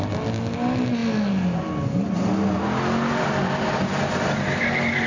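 1989 Camaro IROC-Z's 305 TPI V8 revving up and down during a burnout, the rear tyres spinning over a steady hiss, with a high tyre squeal near the end.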